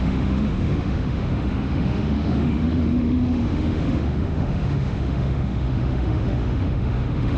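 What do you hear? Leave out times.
Vehicle driving on a gravel road: the engine runs low and steady under road and tyre noise, with wind on the microphone.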